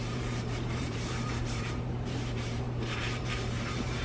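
Cloth towel rubbing over a cast iron skillet as it is dried by hand: soft, irregular swishing strokes over a steady low hum.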